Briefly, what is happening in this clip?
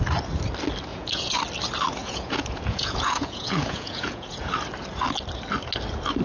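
Hospital nugget ice being chewed close to the microphone: irregular crisp crunches and crackles as the pellets break between the teeth.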